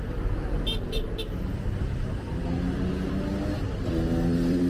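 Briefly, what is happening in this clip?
Road traffic passing close by: cars and motorcycles going by in a continuous low rumble.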